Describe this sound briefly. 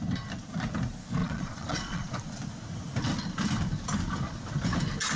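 Blackpool Corporation Tramways No. 40 double-deck electric tram passing close by: a low rumble with many irregular clanks and clicks of its wheels on the track.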